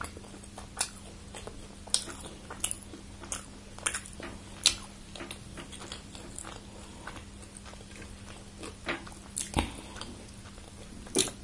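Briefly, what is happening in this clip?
Close-up chewing of a homemade egg roll, with irregular sharp clicks and smacks of the mouth, over a faint steady low hum.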